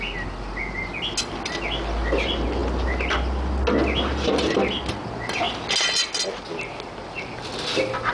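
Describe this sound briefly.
Scattered metal clanks and knocks as a raku kiln is opened and the hot pot is moved into a trash can of combustible material.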